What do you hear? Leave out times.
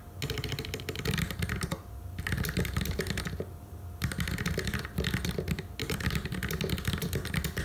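Typing on a mechanical keyboard with lubed Kailh BOX Black linear switches in a steel plate and PBT Cherry-profile keycaps.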